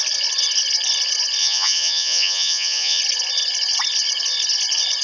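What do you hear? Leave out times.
Dense night chorus of frogs and insects at a waterhole.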